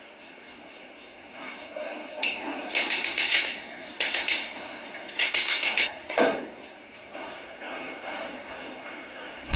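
Water splashing in a white ceramic basin, in three short clattery bursts about a second apart, with smaller splashes and drips around them. Near the end comes a sudden loud, harsh burst of noise.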